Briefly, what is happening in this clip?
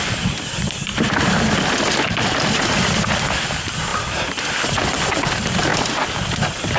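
Mountain bike rolling over rock, with wind buffeting the microphone and scattered clicks and rattles from the bike.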